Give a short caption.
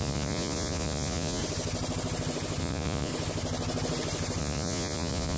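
Air compressor running steadily with an even low chug, under the constant hiss of a paint spray gun laying on a coat.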